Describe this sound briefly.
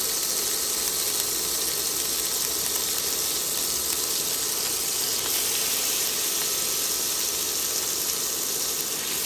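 Butter sizzling in a hot cast-iron skillet, loud and steady.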